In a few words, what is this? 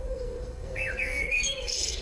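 bird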